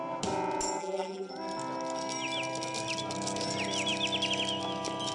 berlin, sonnenallee: o tannenbaum - the city, the country & me: bar, project room 'o tannenbaum'
the city, the country & me: june 3, 2011